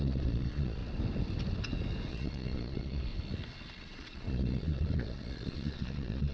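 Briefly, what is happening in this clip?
Mountain bike descending a dirt singletrack: wind buffeting the microphone over a low rumble of tyres on dirt and loose stones, with scattered rattling clicks from the bike. The rumble swells and eases several times as the speed and terrain change.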